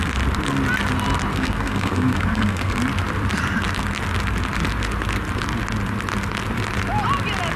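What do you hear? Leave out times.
Outdoor football-pitch ambience: faint, distant voices of players over a steady crackling hiss.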